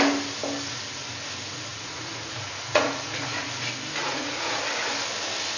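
Tomatoes, onions and spices sizzling in hot oil in a metal karahi while a metal slotted spatula stirs and scrapes through them: the tomato masala being fried down until soft. Two sharper clinks of the spatula against the pan, one just after the start and one about halfway through.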